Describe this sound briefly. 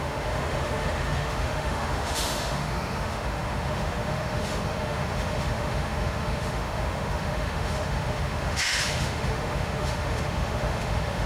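GE diesel freight locomotives running with a steady low engine rumble.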